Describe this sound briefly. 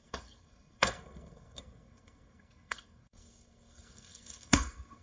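A few sharp taps of a kitchen knife on a bamboo cutting board while carrot is sliced into strips.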